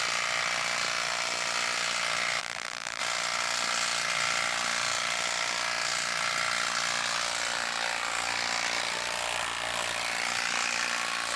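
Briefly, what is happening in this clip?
Milwaukee M18 Fuel half-inch compact impact wrench hammering continuously as it drives a 5/8-inch by 8-inch lag bolt into wood. The impacts run as a fast, even rattle at a steady level, with no pause.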